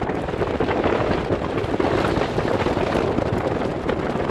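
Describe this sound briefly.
Wind buffeting the microphone on a moving ferry's open deck, a steady rushing noise.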